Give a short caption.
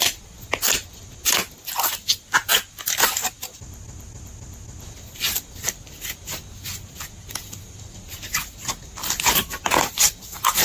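Glossy slime being pulled, squeezed and folded by hand: sticky clicks and pops in irregular bursts, with short quiet pauses between handlings.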